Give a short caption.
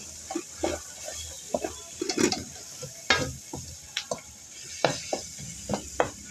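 Wooden spatula stirring chopped onions and minced meat in a hot oiled pan: frequent knocks and scrapes against the pan over a steady frying sizzle.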